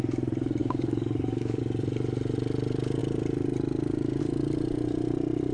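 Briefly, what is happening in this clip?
A 125cc pit bike engine running steadily under the rider, its pitch wavering a little up and down as it goes through the corners.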